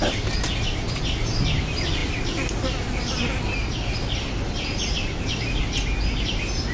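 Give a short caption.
A group of ducklings peeping without a break, many short high peeps overlapping.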